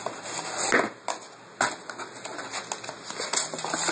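Cardboard packaging being handled: light scrapes, rustles and clicks, with one sharp knock about a second in.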